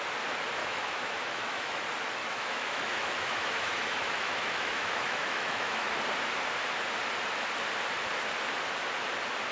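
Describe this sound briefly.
Heavy downpour of rain, a steady, even hiss that holds the same level throughout.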